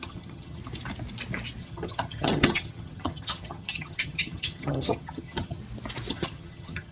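Whippet puppies' paws pattering and claws clicking on a tile floor and a dog bed, faint scattered taps with a few soft scuffles.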